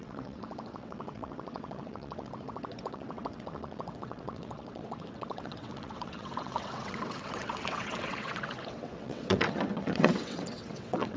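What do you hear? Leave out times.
Fishing reel being cranked during a retrieve: a long, steady run of rapid soft clicks.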